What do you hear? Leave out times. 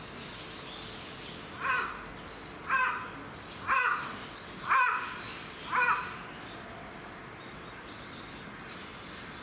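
Siamang calling.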